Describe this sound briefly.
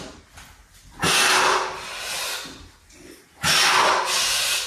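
A man's hard breathing during kettlebell wood chops.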